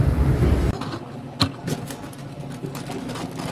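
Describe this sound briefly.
Light clicking and rustling of plastic being handled: a plastic RC crawler truck and a clear bag of small plastic accessory parts.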